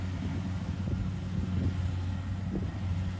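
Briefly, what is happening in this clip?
Kubota DC70 combine harvester's diesel engine running steadily with a deep hum, mixed with irregular knocks and rattles from the tracked machine working through mud.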